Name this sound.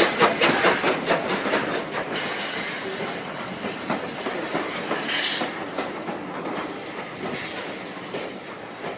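steam train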